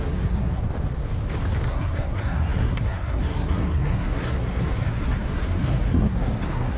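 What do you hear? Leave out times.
Wind buffeting an action camera's microphone as a skier goes downhill at speed, a steady low rumble, with the hiss and scrape of skis on packed snow.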